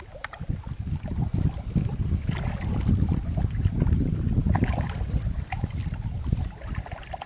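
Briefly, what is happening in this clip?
Wind rumbling on the microphone, swelling and easing, with scattered small clicks and knocks.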